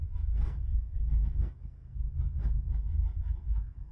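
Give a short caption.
Low steady rumble with scattered light clicks and rubbing, typical of fingers working a laptop touchpad and keys close to its built-in microphone.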